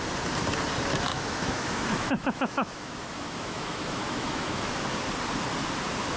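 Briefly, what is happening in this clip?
Steady rushing noise, like wind or moving water, filling the background.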